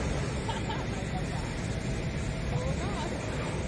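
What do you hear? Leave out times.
Boeing 787 jet engines at takeoff power: a steady, loud rumble as the airliner accelerates down the runway and lifts off.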